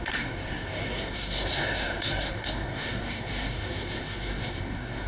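Handling noise from hands moving small jars of acrylic paint about, with fabric rubbing close to the microphone. It is a scraping rub with a few sharp clicks, the first a little under half a second in and two more near the middle.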